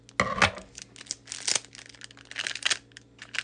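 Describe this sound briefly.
Foil booster-pack wrapper crinkling and tearing, with trading cards being flipped through by hand in a run of small clicks and rustles.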